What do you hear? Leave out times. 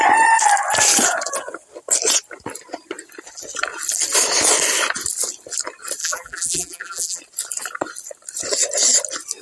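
Close-up chewing and wet mouth smacks of someone eating rice and curry by hand, with fingers squishing food on the plate.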